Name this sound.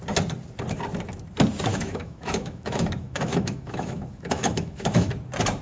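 vending machine handle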